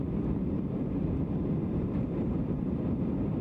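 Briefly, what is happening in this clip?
Airbus A320 jet engines running at take-off power, heard from inside the passenger cabin during the take-off roll: a loud, steady, deep rush of noise with a faint high whine above it.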